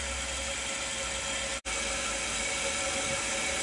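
Toilet tank refilling: a steady hiss of the fill valve with water running into the tank, broken once by a split-second dropout a little under halfway through.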